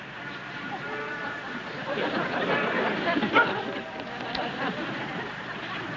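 Low background chatter of several voices, a little louder in the middle, with no one voice standing out.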